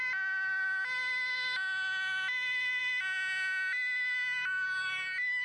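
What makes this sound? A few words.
siren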